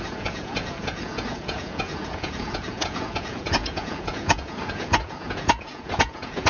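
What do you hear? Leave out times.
Deutz stationary diesel engine running just after a cold start.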